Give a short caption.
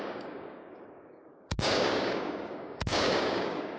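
Riley Defense RAK47C semi-automatic AK-47 rifle firing steel-cased Tula 7.62×39mm rounds.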